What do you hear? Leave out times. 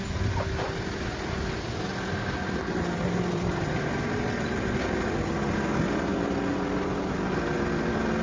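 CNC lathe running a face-grooving cut: a steady machine hum and whine under the hiss of flood coolant spraying onto the spinning workpiece.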